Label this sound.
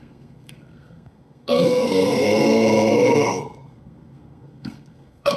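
burp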